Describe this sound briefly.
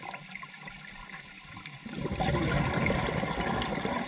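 Scuba diver breathing through a regulator underwater.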